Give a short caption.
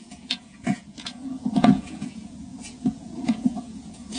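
Clumps of dried sand crushed between fingers.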